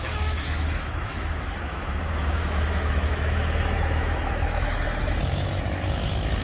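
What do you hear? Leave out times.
City road traffic: cars and a light truck passing, their engines rumbling low under a steady hiss of tyres on asphalt.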